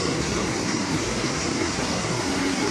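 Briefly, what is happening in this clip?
New York City subway train standing in the station with its doors open, its ventilation and electrical equipment running in a steady loud hum and rush with a thin high whine.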